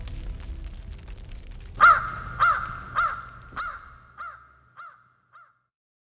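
A crow cawing about seven times in a steady rhythm, a little over half a second apart, each caw fainter until it fades out. Before the first caw, a wood fire crackles over a low rumble.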